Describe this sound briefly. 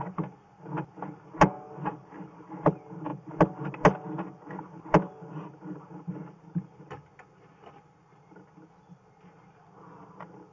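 Sewer inspection camera head being handled at the pipe opening, picking up irregular knocks and clatter over a low steady hum.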